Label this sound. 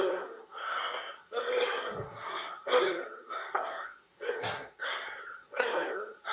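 breathing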